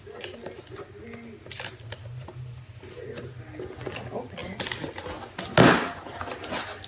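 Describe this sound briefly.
A cardboard shipping box being cut open with scissors and unpacked: the blades slice the packing tape, and the cardboard flaps and contents rustle and scrape. Irregular clicks run throughout, with a few sharp loud snaps.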